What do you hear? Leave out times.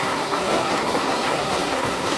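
Steady splashing of fountain water falling into its stone basin, mixed with city street traffic.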